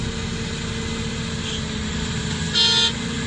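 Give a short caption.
Diesel engines of a Volvo crawler excavator and a ten-wheel dump truck running steadily while the excavator loads the truck.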